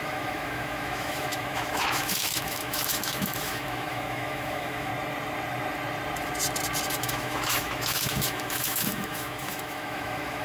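Spiral notebook pages being turned by hand: a papery rustle and flap about two seconds in, and another longer run of rustling about eight seconds in.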